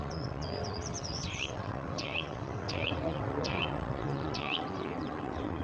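A bird calling: a brief high twitter about a second in, then a series of about five sharp calls that each sweep down in pitch, spaced a little under a second apart, over a steady outdoor background rumble.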